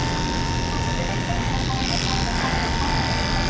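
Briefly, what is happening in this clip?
Cordless electric dog clippers running with a steady hum as they clip a Giant Schnauzer's coat.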